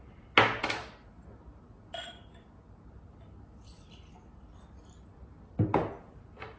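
Short knocks and glass clinks from handling a corked rum bottle and a tulip tasting glass: the stopper cork set down on the table, rum poured into the glass, and the bottle handled and recorked. There is a knock about half a second in and a cluster of knocks and clinks near the end.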